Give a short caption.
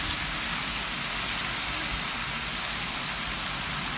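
Eggplant, sausage and peppers sizzling in a hot oiled pan: a steady frying hiss.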